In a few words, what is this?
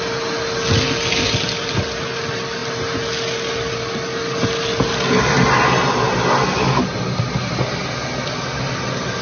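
shop vacuum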